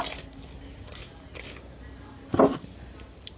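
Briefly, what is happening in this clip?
Sticky glue-and-borax slime being kneaded and pulled by hand, making irregular wet clicks and crackles.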